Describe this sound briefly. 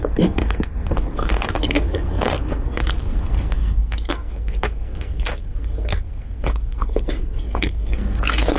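Crisp chocolate-coated biscuits bitten and chewed close to the microphone: repeated crunches and crackles with wet chewing.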